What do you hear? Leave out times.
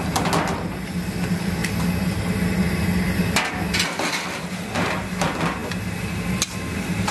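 Metal utensils repeatedly scraping and clanking against a large wok as glass noodles and vegetables are stir-fried for japchae, with frequent sharp knocks over a steady low hum and a constant hiss.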